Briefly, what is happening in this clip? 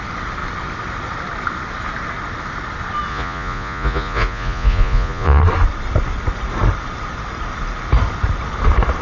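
Shallow creek water running over a bedrock limestone riffle, a faint steady babble.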